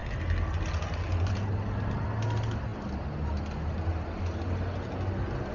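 City street traffic with a heavy vehicle's engine, a bus or truck, running close by as a steady low rumble.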